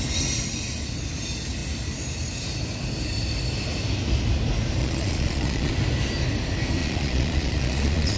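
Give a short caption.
Double-stack intermodal freight cars rolling past: a steady low rumble of wheels on rail with high-pitched wheel squeal that comes and goes.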